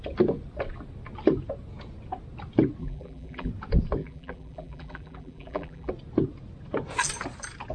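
Irregular knocks and thuds on a small fishing boat, one to three a second, with a short hiss near the end.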